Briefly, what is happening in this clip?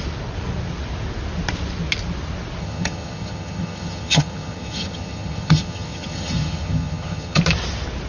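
Small scissors snipping and nicking the insulation of a thin headphone wire: scattered short sharp clicks.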